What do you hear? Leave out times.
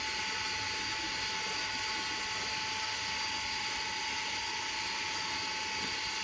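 Electric water pump running steadily, a high whine with hiss, while it pushes flushing water down the borehole pipe.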